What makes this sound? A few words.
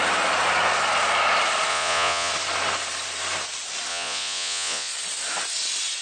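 steam locomotive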